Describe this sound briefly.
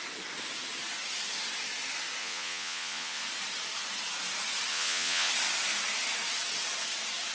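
Bachmann HO-scale Gordon model locomotive and coach running fast on the track.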